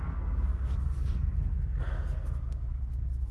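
Low steady rumble of a pickup truck running, heard from inside the cab, with rustling and a few short knocks as the camera is handled and set back in place.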